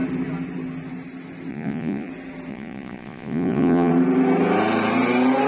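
Off-road 4x4's engine running steadily under load in deep mud, then revving up hard about three and a half seconds in, its pitch climbing.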